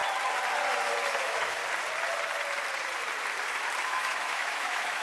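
Live concert audience applauding steadily.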